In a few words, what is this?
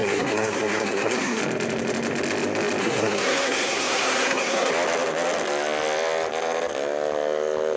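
motorcycle engine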